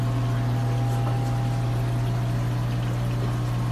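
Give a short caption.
Saltwater aquarium equipment running: a steady low hum with water pouring and trickling over it.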